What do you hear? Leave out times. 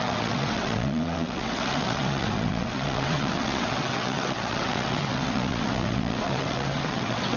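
Engine of an off-road 4x4 competition vehicle revving up and down repeatedly under load as it crawls over boulders in a stream. Fast-flowing water rushes steadily underneath.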